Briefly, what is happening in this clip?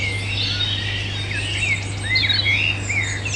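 Many birds chirping and singing at once, a dense chorus of short high calls that swells and eases throughout, over a steady low hum.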